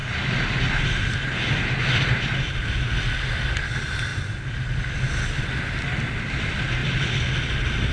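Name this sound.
skiing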